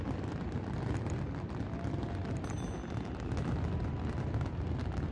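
Fireworks display: a loud, continuous barrage of crackles and booms with no letup.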